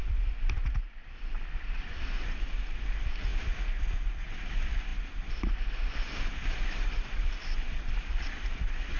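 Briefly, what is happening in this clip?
Wind buffeting the action camera's microphone, with the crunch and rattle of mountain-bike tyres rolling fast over a gravel track.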